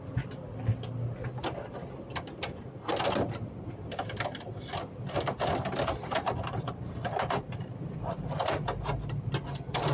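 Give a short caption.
Irregular clicks, knocks and light clattering from hands and parts being worked on an air conditioner's outdoor unit.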